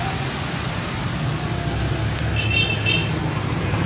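Street traffic: vehicle engines running steadily, with a brief high-pitched tone about three seconds in.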